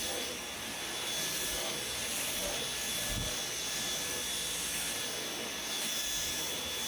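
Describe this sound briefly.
Dyson cordless stick vacuum running over carpet: a steady high motor whine over rushing air.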